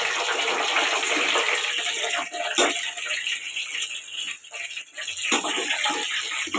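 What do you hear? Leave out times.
Chili fritters (mirchi bajji) deep-frying in hot oil in a small steel pan: a steady sizzle with scattered crackles.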